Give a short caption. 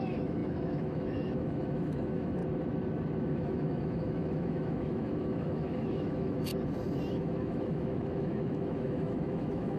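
Steady jet airliner cabin noise: the dense, even rumble of engines and airflow with a few steady hums in it, heard from inside the cabin.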